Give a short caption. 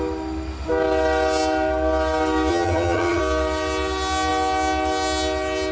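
Union Pacific diesel freight locomotive sounding its multi-chime air horn.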